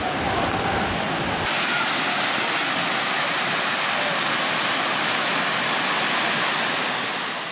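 Waterfall rushing: a steady, even wash of falling water. About one and a half seconds in it switches abruptly to a brighter hiss without the low rumble, then fades out near the end.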